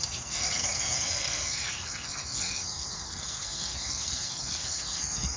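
IK pump-sprayer foamer spraying wheel-cleaner foam through its wand nozzle onto a car wheel: a steady hiss that starts just after the opening moment.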